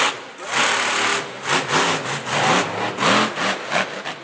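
Monster truck engine revving hard in a quick series of throttle blips, its pitch rising and falling with each one.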